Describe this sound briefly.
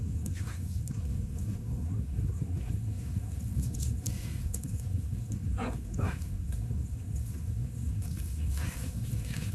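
Small twig campfire burning with faint, scattered crackles under a steady low rumble of wind on the microphone.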